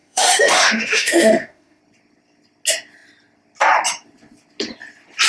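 A girl coughing and gagging after swallowing a foul smoothie made with hummus and canned chicken. A harsh fit of coughs comes just after the start, then single coughs about a second apart, and another fit near the end.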